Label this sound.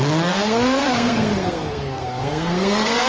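motorcycle engine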